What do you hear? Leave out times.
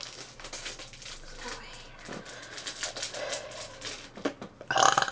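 Packaging being handled: irregular crinkling and clicking of a wrapped snack package.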